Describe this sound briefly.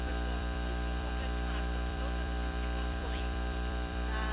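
Loud, steady electrical mains hum with a long stack of even overtones, unchanging throughout, with only faint scattered sounds underneath.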